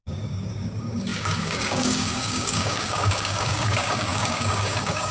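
A singhara (water chestnut flour) puri frying in hot oil in a pan: a steady sizzle that starts faint after a brief cut and grows louder about a second in, then holds.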